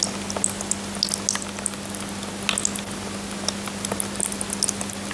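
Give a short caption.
Two thin water jets of a small tabletop fountain falling in drops onto pebbles in the basin: a constant irregular patter of small drips and splashes. Underneath runs the steady low hum of the fountain's electric pump.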